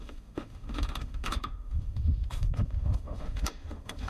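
Pliers and a metal brake linkage clicking and rattling in irregular short knocks as the linkage is worked loose from a lawnmower engine, over a low rumble.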